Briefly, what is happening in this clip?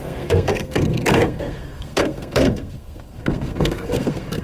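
Irregular knocks and clunks of fishing gear being handled in an aluminium boat, with rustling of a bag and plastic tackle boxes.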